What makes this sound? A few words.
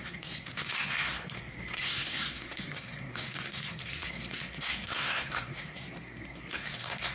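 foil wrapper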